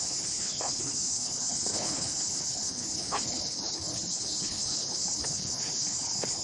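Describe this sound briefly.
Steady high-pitched insect chorus, with scattered faint clicks, taps and brief squeaks over it.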